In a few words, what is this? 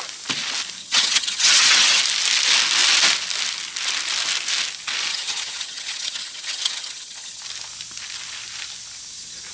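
plastic wrapping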